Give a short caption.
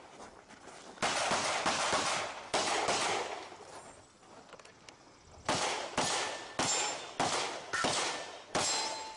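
Semi-automatic pistol shots fired in rapid pairs on a stage, with short pauses between strings as the shooter moves. Each shot is sharp and loud with a brief echo.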